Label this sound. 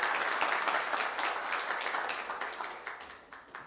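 applause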